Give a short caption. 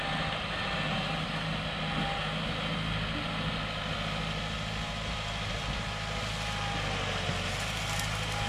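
Kubota M6060 tractor's diesel engine running steadily under load as it pushes soil with its front loader bucket, with a faint steady whine above the engine note.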